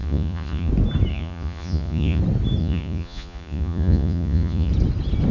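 Wind buffeting the microphone in an uneven low rumble that dips briefly about halfway through, with small birds chirping over it.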